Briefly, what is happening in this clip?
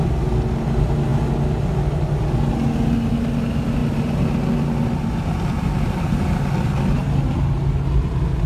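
Car engine and exhaust drone with road noise, heard from inside a car cruising on a highway.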